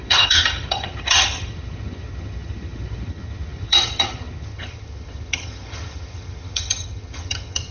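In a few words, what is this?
ratchet wrench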